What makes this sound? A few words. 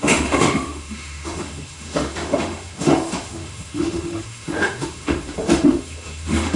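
dishes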